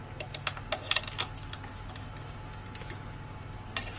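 A quick run of small, sharp clicks and taps as small screws are handled and a long hex key is fitted to a fan-mount screw in a 3D-printed plastic drive mount, then sparser, with one more click near the end.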